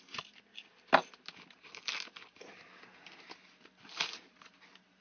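Cardboard mailer box being worked open by hand: a sharp knock just over half a second in, then two short tearing rasps, about one and a half and four seconds in, among lighter scraping.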